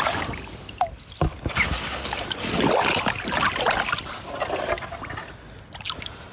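Water splashing and trickling in a landing net held in the margin as a catfish is released from it, loudest about two and a half seconds in. A single sharp knock comes about a second in.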